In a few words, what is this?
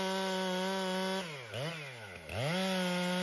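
chainsaw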